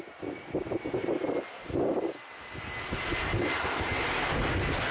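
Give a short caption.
Airbus A320 jet airliner on final approach.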